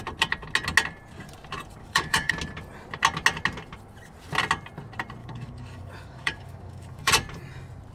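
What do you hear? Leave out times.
Sharp metal-on-metal clicks and clinks in short clusters, some ringing briefly, as a Camaro's cast rear spindle is worked onto the CV axle splines and the lower control arm bolt is fitted.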